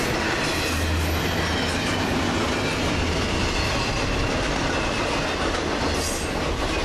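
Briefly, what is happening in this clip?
Double-stack intermodal freight train's well cars rolling past close by: a steady rumble and clatter of steel wheels on the rails, with a faint wavering wheel squeal above it.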